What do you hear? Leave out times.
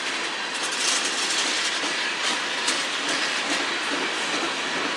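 Freight cars (tank cars and covered hoppers) rolling past close by: a steady rumble of steel wheels on rail with scattered wheel clicks.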